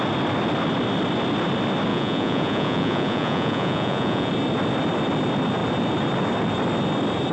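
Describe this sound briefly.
Loud steady rush of wind on the microphone mixed with a motorcycle engine running, heard from a moving motorcycle.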